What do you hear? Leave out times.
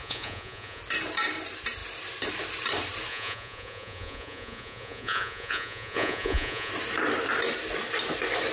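Metal spatula scraping and knocking against an aluminium pressure cooker while onion, tomato and coriander fry in oil with a steady sizzle.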